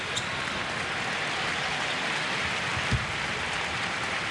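Arena crowd noise: a steady din from the packed stands at a basketball game, with a single basketball bounce on the court about three seconds in.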